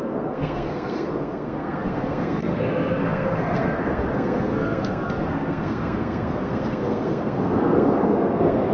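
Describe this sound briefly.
Steady background noise of a large exhibition hall, a low hubbub.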